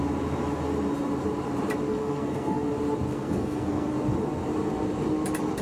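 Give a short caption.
Iyotetsu Moha 50 streetcar running on its street track, heard from inside the car: a steady whine of a few tones from the motors and gearing over the rumble of the wheels.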